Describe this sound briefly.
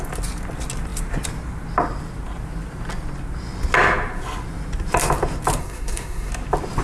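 Wooden rolling pin rolled and knocked on a wooden cutting board over cooked lobster legs to press out the meat: irregular knocks and clicks.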